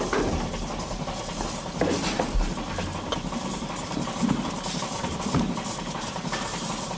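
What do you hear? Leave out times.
Dairy goats bleating several times, scattered calls over a steady low background hum.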